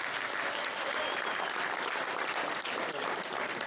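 Audience applauding: many people clapping at once, a dense patter of claps.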